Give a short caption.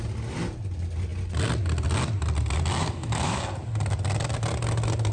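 V8 drag-car engine running.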